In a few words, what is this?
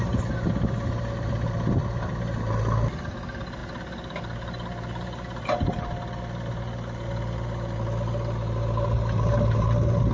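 backhoe loader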